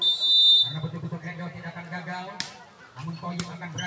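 Referee's whistle blown once in a short, shrill blast of about half a second, signalling the serve in a volleyball match. Later come two sharp smacks, the volleyball being struck.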